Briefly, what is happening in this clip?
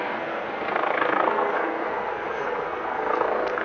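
Helicopter engine and rotor running, a continuous mechanical noise that swells and eases slightly.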